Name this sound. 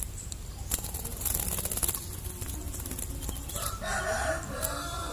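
rooster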